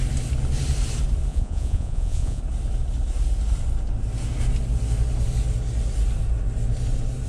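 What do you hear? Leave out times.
Steady low rumble of a moving car: engine and road noise.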